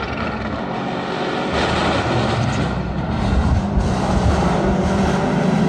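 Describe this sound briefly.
Rally car approaching at speed and passing close by.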